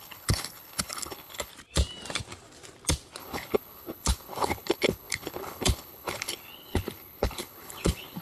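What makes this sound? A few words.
chopping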